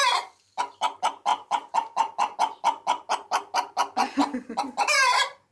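Hens in a nest box clucking rapidly, about six clucks a second, broken by two louder squawks, one at the very start and another about four and a half seconds in. A hen is protesting at another crowding her nest box: that one is not happy.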